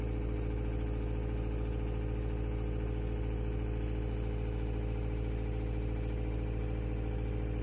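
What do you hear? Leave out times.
Bitelli BB632 asphalt paver's diesel engine running steadily.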